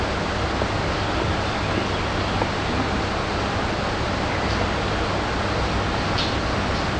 Soundscapes > Nature
040 BOTANICO AMBIENT BIRDS CITY 1
birds, ambient, city